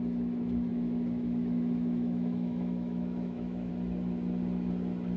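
Whirlpool top-load washing machine on its spin cycle: the motor hums steadily with two low tones as the drum spins the wet clothes.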